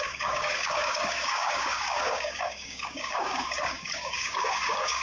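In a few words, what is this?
stream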